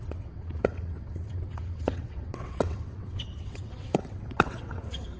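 Pickleball paddles hitting a plastic pickleball back and forth in a rally: about six sharp pops, irregularly spaced, with the loudest near the end.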